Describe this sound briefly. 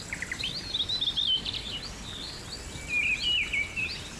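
Birds singing.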